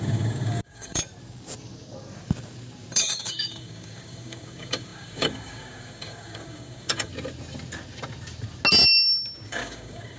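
Scattered metallic clinks and taps of wrenches and steel brake parts being handled, the loudest a ringing clink about nine seconds in. A low hum at the start cuts off abruptly about a second in.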